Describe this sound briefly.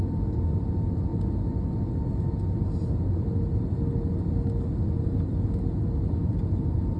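Jet airliner cabin noise on final approach.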